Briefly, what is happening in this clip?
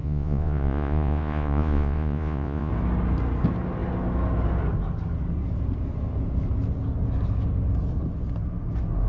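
A motor yacht's engines droning steadily as it gets under way.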